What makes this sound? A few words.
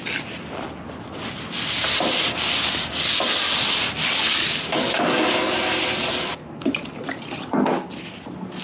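rag wiping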